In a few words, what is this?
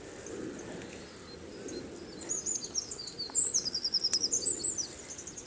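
songbird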